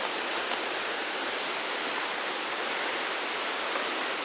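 Steady rushing of a river: an even, unbroken wash of water noise.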